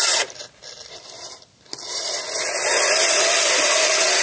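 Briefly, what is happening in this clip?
Kyosho Blizzard RC snowcat's twin 380 electric motors and geared track drive whirring as it plows snow with its blade.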